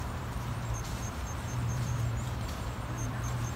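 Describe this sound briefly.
Insects chirping.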